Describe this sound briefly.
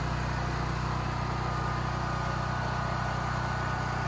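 Champion 9200-watt portable generator's single-cylinder engine, fed propane through a tri-fuel conversion, starting.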